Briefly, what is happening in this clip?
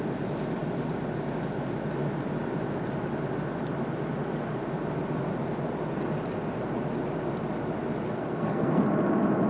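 Steady roar of engine and airflow noise inside an Airbus A330 passenger cabin in flight.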